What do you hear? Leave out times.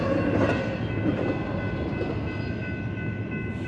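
The last cars of a BNSF double-stack intermodal freight train rolling past on the rails.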